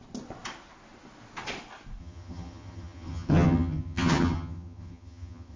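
A few light knocks, then two heavy thumps about three and a half seconds in, the second the loudest.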